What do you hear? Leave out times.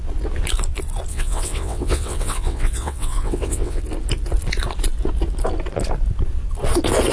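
Close-miked chewing and biting of roast chicken legs, with many small mouth clicks and a few louder crunches of the browned skin. Now and then the meat is pulled apart by hand.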